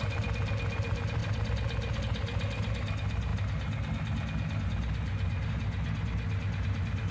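1994 Ducati Monster 600's air-cooled L-twin engine idling steadily with a mechanical knock, which the owner suspects may be piston slap, the classic piston problem of early Monsters.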